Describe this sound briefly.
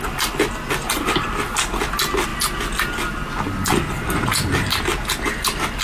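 Close-miked chewing and lip-smacking of a mouthful of meat: many irregular sharp wet clicks.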